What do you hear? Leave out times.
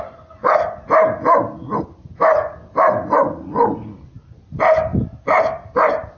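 A three-month-old Siberian husky puppy barking in two quick runs of sharp, high barks, with a short pause between them: alarm barking at an unfamiliar person.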